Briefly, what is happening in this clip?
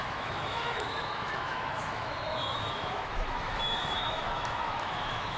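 Busy volleyball hall ambience: a steady din of many voices echoing in a large room, with a few sharp volleyball hits and frequent short high-pitched squeaks.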